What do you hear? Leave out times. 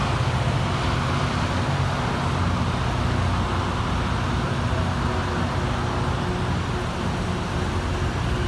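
Loram rail grinder train rolling slowly past, its engines and wheels making a steady rumble with a hiss over it.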